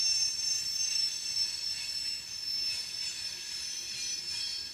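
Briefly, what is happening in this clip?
Steel wheels of a loaded rock train's freight cars squealing as they round a curve: several high-pitched squeal tones that waver and swell.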